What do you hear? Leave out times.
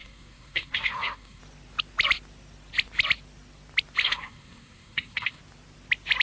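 Quail calling.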